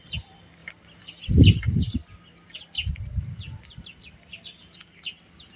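Many short, high chirps from a feeding flock of rose-ringed parakeets and house sparrows, with two dull low thumps about one and a half and two and a half seconds in.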